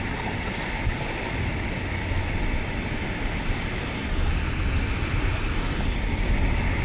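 Sea surf washing and breaking around shore rocks, a steady rush of water, with some low wind rumble on the microphone.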